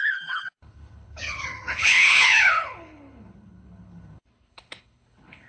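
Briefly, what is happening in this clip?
Cats.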